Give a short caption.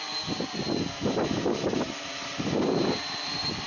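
Heavy X8 coaxial multirotor's electric motors and propellers humming as it hovers, holding its position in loiter mode, the pitch wavering slowly as the motors correct against the wind.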